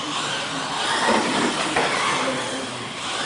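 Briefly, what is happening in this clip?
Radio-controlled monster trucks running on a concrete floor, their electric motors whining and rising and falling in pitch as they speed up and slow down, with tyre noise and a couple of knocks as they land off the ramps.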